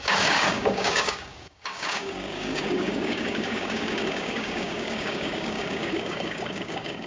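1967 Evinrude 3 HP two-stroke outboard motor pull-started with the choke on: one yank of the recoil starter cord, then about two seconds in the engine catches and runs steadily at a fast, even rattle until it drops away near the end.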